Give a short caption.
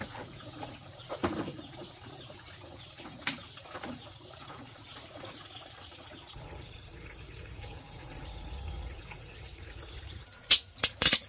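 Steady high-pitched insect chorus, with scattered small clicks and knocks of handling.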